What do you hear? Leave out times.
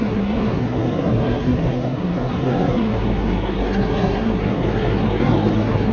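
Car heard from inside the cabin while driving: steady engine hum and tyre road noise.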